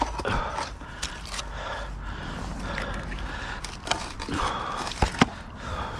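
Knocks and clacks of heavy cast-iron finds being handled and pulled off a neodymium fishing magnet, with rustling in between; two sharp clacks come close together about five seconds in.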